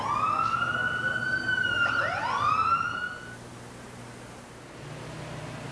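Emergency-vehicle siren wailing on a city street: one wail rises at the start and holds, a second overlapping wail climbs about one and a half seconds in, and the sirens stop about three seconds in.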